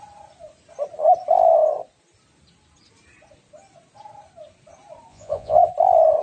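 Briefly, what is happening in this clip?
Female spotted dove cooing.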